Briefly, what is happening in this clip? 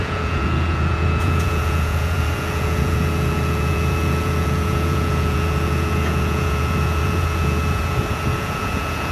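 Asphalt paver's diesel engine running steadily, with a steady high whine over its low hum while the hydraulic screed is drawn in.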